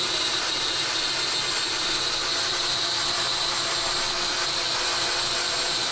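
Corded circular saw spinning up with a quick rising whine and running free at a steady high whine, over the steady drone of a running vacuum cleaner. At the very end the saw starts to wind down.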